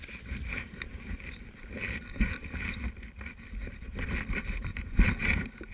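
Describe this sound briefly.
Snowmobile engine running under load, its pitch rising and falling as the throttle works through deep snow, with a hiss of wind and spraying snow.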